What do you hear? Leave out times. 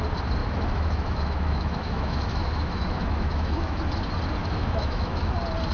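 Steady rumble of road traffic from a nearby highway bridge.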